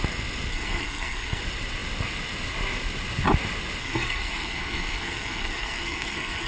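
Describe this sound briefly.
A river rushing steadily under a wooden suspension bridge.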